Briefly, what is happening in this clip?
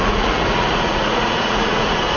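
Diesel farm tractor engines running steadily under load.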